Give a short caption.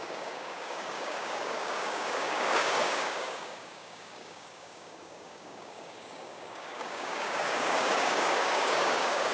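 Ocean surf breaking and washing up a sandy beach in slow, rising and falling swells, with three louder surges.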